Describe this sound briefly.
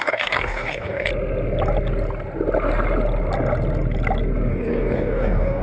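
Muffled, continuous rush and churn of water past a GoPro's waterproof housing underwater.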